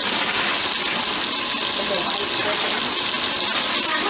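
Chicken pieces frying in a pot, a steady sizzle as they brown.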